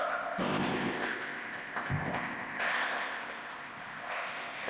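Ice hockey play in an indoor rink: skates scraping on the ice under a steady arena hum, with two sharp impacts that ring out, one about half a second in and one near the three-second mark, typical of the puck or players hitting the boards.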